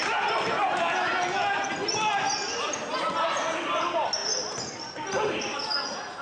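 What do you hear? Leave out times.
Basketball game sounds in a gym: a ball bouncing on the hardwood court amid indistinct shouting voices, echoing in the large hall.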